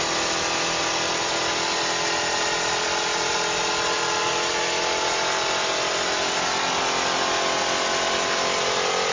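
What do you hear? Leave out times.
Home-built air compressor whose pump is belt-driven by a motorcycle engine, running steadily.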